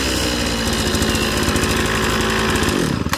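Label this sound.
brush cutter engine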